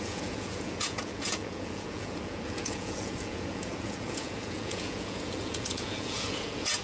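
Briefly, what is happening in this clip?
Scattered light metallic clinks and taps of steel bolts and a socket extension being handled while bolts are started by hand under the engine, over a steady low hum.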